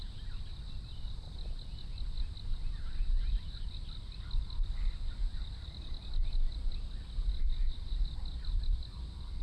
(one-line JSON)
{"title": "玉長公路, Fuli Township - Birds singing", "date": "2014-10-09 07:10:00", "description": "Birds singing, In the side of the road, Sound of insects, Traffic Sound", "latitude": "23.27", "longitude": "121.35", "altitude": "265", "timezone": "Asia/Taipei"}